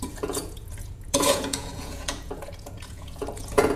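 Metal spoon stirring raw chicken marinade of yogurt and spices in a cooker pot, with scraping, and two sharp clanks of the spoon against the pot, one a little over a second in and one near the end.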